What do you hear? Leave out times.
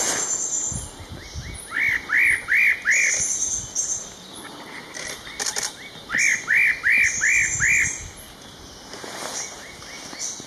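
Spot-breasted parrotbill singing.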